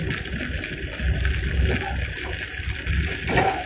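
Steady rumble and hiss of a moving passenger train, heard from inside the carriage.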